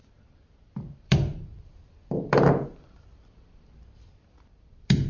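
A mallet striking a diamond pricking iron into leather to punch stitching holes. There are three sharp knocks, the first two each just after a lighter tap.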